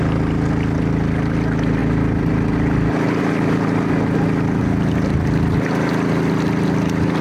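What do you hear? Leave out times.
Sonali 170FD 208 cc single-cylinder petrol long-tail boat engine running steadily under way, with water rushing and splashing along the wooden hull.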